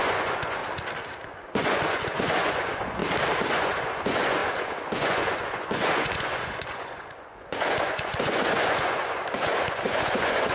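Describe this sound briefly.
Fireworks going off in a continuous barrage: rapid volleys of bangs and cracks as shots launch and burst.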